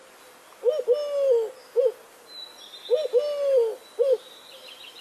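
A dove cooing: a phrase of a short note, a long drawn-out note and a short note, given twice about two seconds apart.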